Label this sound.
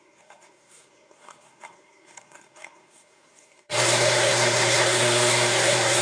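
power tool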